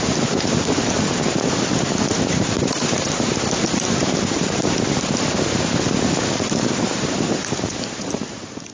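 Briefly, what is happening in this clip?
Wood campfire crackling and hissing, with sharp pops scattered through.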